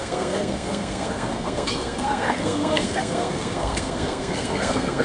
Av. de Saxe, Paris, France - Passing through the market rue de Saxe, Paris
Walking through the market, rue de Saxe, Paris, Saturday morning